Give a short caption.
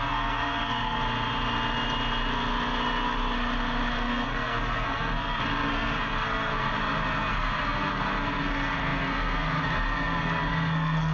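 Classic Mini race car's tuned A-series engine, heard from inside the cabin under hard acceleration.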